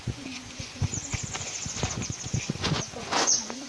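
Leafy weeds and dry stalks rustling and snapping as they are grabbed and pulled by hand: an uneven string of short crackles and clicks, with a louder crackling burst near the end.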